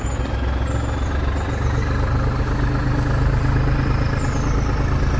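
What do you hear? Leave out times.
Diesel locomotive engine running at a distance.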